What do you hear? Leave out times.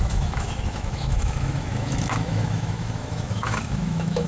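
Light metal clicks and taps of hand tools working on a motorcycle carburetor, over a steady low hum.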